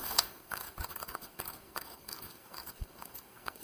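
Pages of a thick paperback code book being flipped by hand: a quick run of papery rustles and snaps in the first half-second, then scattered single page flicks.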